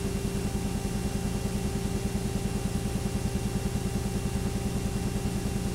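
Steady mechanical running noise with a fast, even low pulse, a constant hum and hiss, typical of a film projector running during the transfer of silent home-movie film.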